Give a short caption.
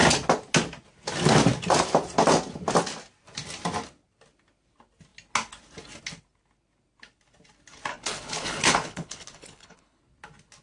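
Hands dismantling a boombox for scrap: irregular bursts of ripping, rubbing and clicking as wires, plastic and small metal parts are pulled apart, with quiet gaps between.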